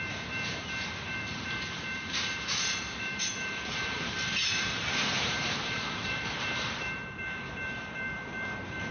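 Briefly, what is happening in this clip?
Double-stack container freight train rolling past: a steady rumble of steel wheels on rail with a pulsing, rhythmic clatter of the cars, over a steady high-pitched tone.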